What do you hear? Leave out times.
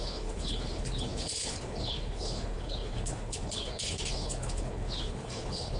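Small birds chirping over and over, short quick falling chirps, over a steady low hum, with a few light clicks now and then.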